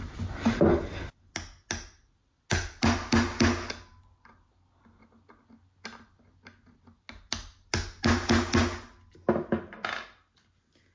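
Hammer tapping a metal punch held on a partly drilled-out Swiss Army knife rivet: groups of sharp metallic taps with a brief ring. There are a few taps at the start, three or four about three seconds in, and a quicker run of taps about eight seconds in.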